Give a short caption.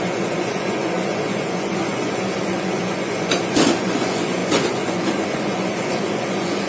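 Steady hiss and hum of a kitchen stove at work.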